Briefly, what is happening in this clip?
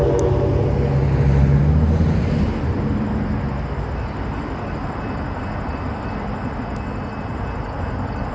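Steam locomotive whistle, from Grand Trunk 0-6-0 No. 7470, sounding as a chord.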